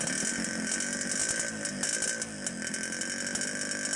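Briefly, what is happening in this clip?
Yamaha RX King's single-cylinder two-stroke engine idling.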